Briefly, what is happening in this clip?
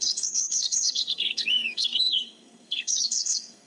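Yellow-fronted canary singing.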